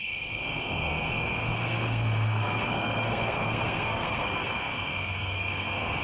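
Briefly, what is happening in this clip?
Night-time outdoor ambience after a brief moment of silence.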